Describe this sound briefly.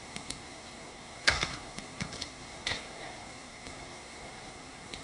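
Scattered, irregular single clicks of a computer mouse and keyboard over a faint steady hiss.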